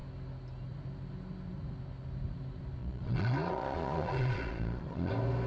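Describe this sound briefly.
2020 Nissan Maxima's 3.5-liter V6 heard at its dual exhaust outlets.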